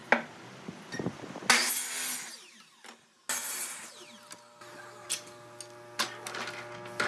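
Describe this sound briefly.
Woodworking shop sounds.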